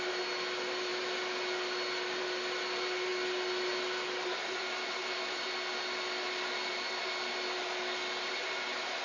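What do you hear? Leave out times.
Panasonic Jet Flo MC 771 canister vacuum cleaner running steadily, its motor hum and whine holding one pitch as the floor nozzle is pushed over carpet.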